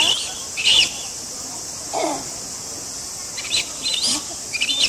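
Japanese macaque infant crying with short, high-pitched calls, two in the first second and three more near the end, with one lower call in between. These are the distress cries of a youngster left behind by the adult female it clings to.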